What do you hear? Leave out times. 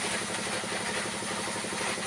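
Sawmill band saw running without a break and ripping wooden boards as they are fed through its blade, a high sawing hiss over a steady machine hum. The hiss strengthens and eases several times as cuts begin and end.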